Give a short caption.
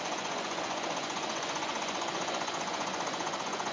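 Two-wheel hand tractor's single-cylinder diesel engine running steadily under load as it works a flooded rice paddy, with a rapid knocking beat.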